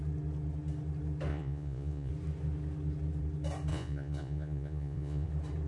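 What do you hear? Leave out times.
Steady low machine hum, as of a motor or fan running, unchanging throughout, with a few faint clicks.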